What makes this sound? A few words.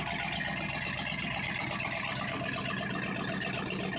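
truck engine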